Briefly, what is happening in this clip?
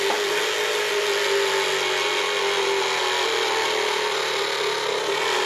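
Homemade bicycle 'motorcycle sound' exhaust, a PET bottle with a plastic flap struck by the spokes of the spinning rear wheel.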